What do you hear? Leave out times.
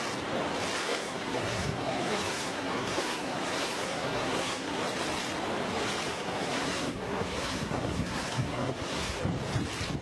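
Wind buffeting the camera microphone: a steady rushing noise with a heavy, shifting low rumble.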